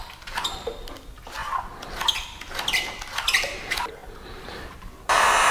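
Paper backing liner crackling and rustling as it is peeled off an adhesive tank grip pad. About five seconds in, a heat gun starts suddenly and blows steadily, the loudest sound.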